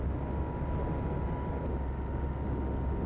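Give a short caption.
Motor and propeller of a radio-controlled model aircraft in flight, picked up by its onboard camera.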